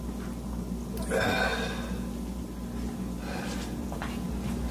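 A man breathing close to the microphone: a longer exhale about one and a half seconds in and a few short sniffs later, over a steady low hum.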